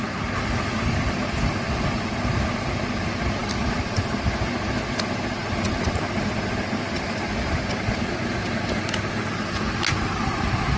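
Steady low background hum with a few faint clicks and one sharp click about ten seconds in.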